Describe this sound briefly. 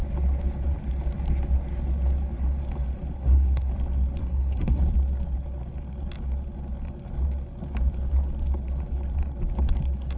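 Ride noise from a 2017 Fuji Jari 1.5 cyclocross bike rolling over rough grass and dirt: a steady low rumble with wind on the camera microphone, broken by many scattered clicks and rattles from the bike jolting over the bumps.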